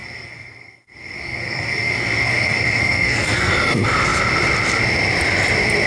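Night-time chorus of crickets trilling steadily at two high pitches, fading out about half a second in and back in. A brief soft low sound comes about three and a half seconds in.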